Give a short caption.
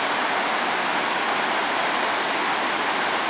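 Rain-swollen mountain stream in spate: muddy white water rushing over boulders and small cascades in a steady, loud rush.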